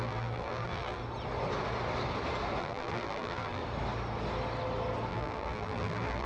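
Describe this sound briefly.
Approaching Indian Railways diesel locomotive and passenger train.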